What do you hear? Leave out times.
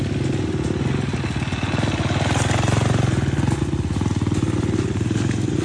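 Dirt bike engines running close by, revving up and falling back over and over as the bikes ride slowly around.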